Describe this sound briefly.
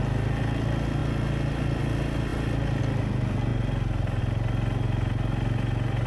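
Vehicle engine running steadily.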